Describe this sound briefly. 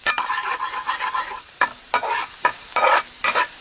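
Minced garlic frying in oil in a wok with a steady sizzle, while a metal spatula stirs it, clicking and scraping against the pan many times in quick, uneven strokes.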